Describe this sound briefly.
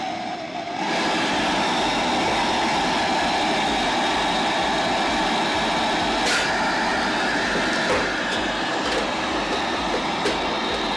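Handheld gas brazing torch burning with a loud, steady hiss while it heats the copper suction-line joint on a refrigerator compressor.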